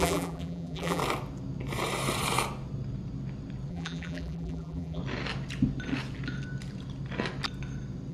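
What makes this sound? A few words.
crunching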